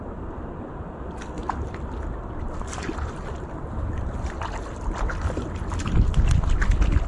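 Creek water flowing, with wind on the microphone. From about a second in come irregular small splashes and clicks as a hooked brown trout thrashes at the surface. A stronger gust of wind buffets the microphone about two-thirds of the way through.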